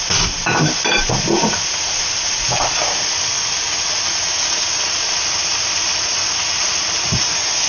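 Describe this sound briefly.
Sliced bolete (porcini) mushrooms sizzling in a frying pan with a steady hiss.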